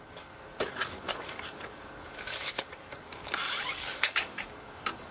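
A tape measure being pulled out and handled against a door: scattered clicks and knocks of the case and blade, with a short whirring rasp about three and a half seconds in. A steady high-pitched whine runs underneath.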